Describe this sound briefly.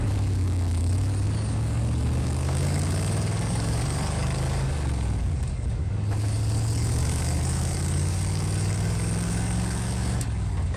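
Old rat-rod truck's engine heard from inside the cab while driving, with road and wind noise.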